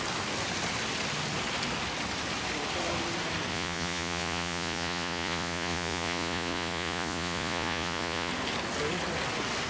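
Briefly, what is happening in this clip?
Small fountain jets splashing into a shallow reflecting pool: a steady, even splashing.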